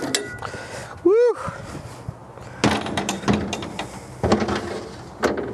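Metal smoker door opened, with a short squeak about one and a half seconds in, then a steel grate rack slid out of the cabinet, scraping and rattling with sharp clicks.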